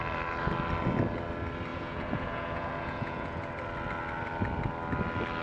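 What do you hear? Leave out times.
Paramotor engines and propellers droning steadily overhead, with wind buffeting the microphone.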